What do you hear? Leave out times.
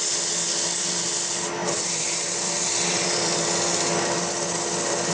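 Sandpaper hissing against walnut spinning on a wood lathe, in long passes broken by brief pauses, over the steady hum of the lathe motor.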